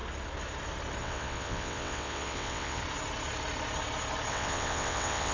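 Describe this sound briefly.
Cummins ISX inline-six diesel engine of a Kenworth W900 tractor idling steadily.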